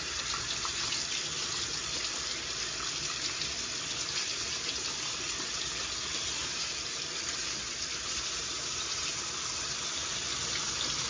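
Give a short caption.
Kitchen tap running steadily, water splashing onto raw chicken pieces and a stainless steel sink tray as they are rinsed by hand.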